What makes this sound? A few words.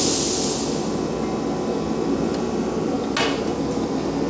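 metal parts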